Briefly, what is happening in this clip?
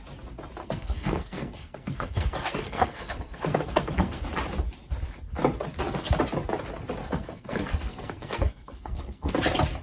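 Kittens scampering and wrestling on the fabric floor of a pop-up playpen: an irregular scuffle of paws and claws on fabric, in bouts that come and go.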